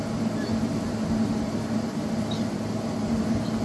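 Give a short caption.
A steady low hum.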